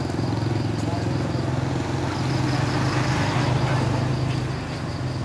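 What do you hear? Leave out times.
Steady low motor hum at an even level, with faint voices in the background.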